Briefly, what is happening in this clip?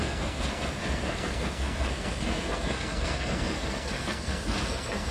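Stone-crushing sand-making plant running, with a double roller crusher and gravel-loaded conveyor belts at work. It makes a steady mechanical rumble full of small knocks of rock.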